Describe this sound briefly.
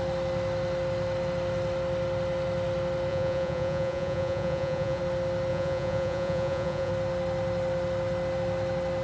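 Truck-mounted tree crane's engine running steadily while the boom and grapple saw are worked by remote, with a constant high-pitched whine over the engine rumble.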